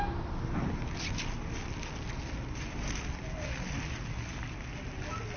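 Stray cats eating dry cat food: a dense, continuous crackle of crunching kibble that starts about half a second in.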